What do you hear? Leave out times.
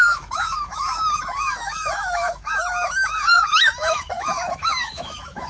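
A litter of Bangkaew puppies whining and yelping together in many short, overlapping high calls.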